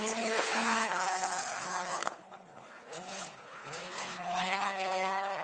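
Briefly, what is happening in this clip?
Citroën C4 WRC rally car's turbocharged four-cylinder engine running hard at racing speed, its pitch climbing and dropping back again and again as it shifts through the gears.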